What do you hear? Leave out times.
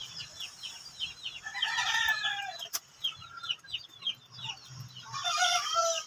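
Chickens.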